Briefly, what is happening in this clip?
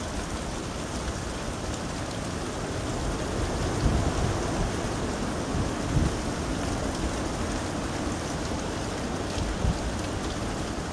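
Steady hurricane rain falling on trees, lawns and a wet street.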